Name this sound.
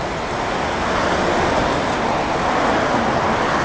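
traffic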